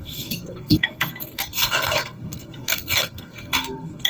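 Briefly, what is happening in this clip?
Spoon and fork clicking and clinking against a plate during a meal, a dozen or so separate sharp clinks.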